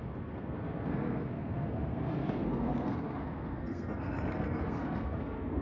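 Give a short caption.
Aircraft engine noise at an air show: a loud, steady roar that swells and eases slightly.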